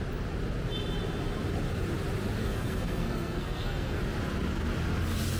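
Road traffic on a busy city avenue: the steady rumble of passing cars and buses. A short high tone sounds about half a second in, and near the end there is a burst of hiss while a heavy engine hum grows louder.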